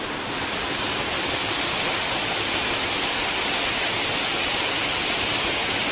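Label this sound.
stream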